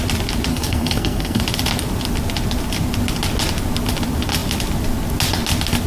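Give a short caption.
Wood campfire crackling, with irregular sharp snaps and pops over a steady low background.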